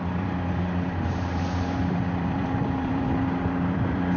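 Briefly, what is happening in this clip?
Freightliner semi tractor's diesel engine idling steadily, a low even hum.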